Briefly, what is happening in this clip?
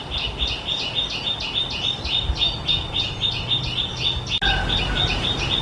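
Common tailorbird calling.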